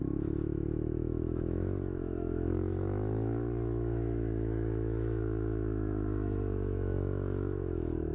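2021 Honda CRF110F's small single-cylinder four-stroke, fitted with an aftermarket exhaust, running under throttle on a trail ride. Its revs climb about one and a half seconds in, hold fairly steady, and drop back near the end before rising again.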